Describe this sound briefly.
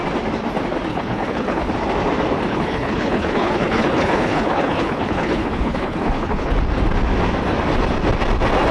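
Union Pacific freight train passing at close range.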